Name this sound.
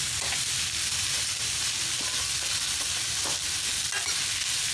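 frying food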